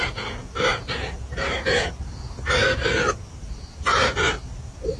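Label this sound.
breathing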